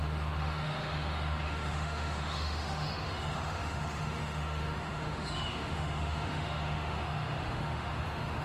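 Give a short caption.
Steady low rumble of distant road traffic, with a few short bird chirps now and then.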